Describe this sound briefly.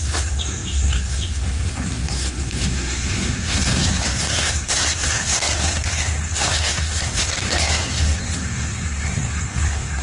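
Hands rubbing and pressing finger millet flour in a clay pot, with newspaper crinkling.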